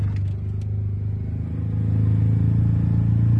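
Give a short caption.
Side-by-side UTV engine running steadily at part throttle, heard from the seat of the machine, with a few light knocks.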